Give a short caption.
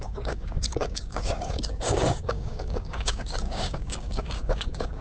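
Close-miked eating sounds.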